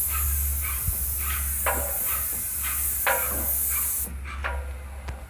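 Paint spray gun on an extension wand spraying with a steady loud hiss, cutting off a little over four seconds in.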